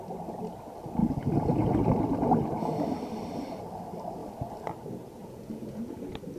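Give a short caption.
Scuba breathing heard underwater.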